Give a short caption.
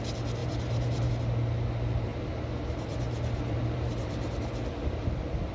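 A steel shaft key being sanded by hand on abrasive cloth to take down a groove worn into it: quick back-and-forth rubbing strokes in several spells. A steady low hum runs underneath.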